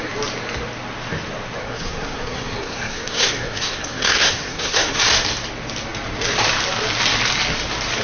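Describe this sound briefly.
Stiff chrome-finish trading cards being flipped off a stack one by one: short crisp swishes and clicks as card edges slide and snap against each other, coming at irregular intervals.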